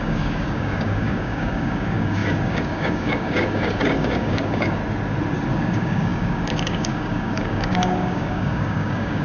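Small metallic clicks and taps from hand tools being worked on a Scania EUI unit injector held in a bench vise. There is a run of light ticks about two and a half seconds in and a few sharper clicks near seven seconds, over a steady background hum.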